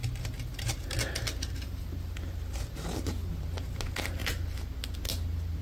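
Fingers handling a Blue Yeti microphone's grille: a quiet scatter of small taps, scratches and clicks, with two sharper ticks near the end. The mic is not recording itself, so the sounds come through faintly.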